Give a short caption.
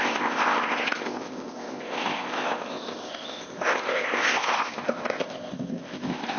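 Gritty bonsai soil mix with red brick chips poured from a plastic scoop into a pot. It is a crunchy, rattling pour that comes in about four bursts with short pauses between them.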